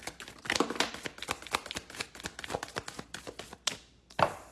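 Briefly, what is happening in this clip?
A deck of oracle cards being shuffled by hand.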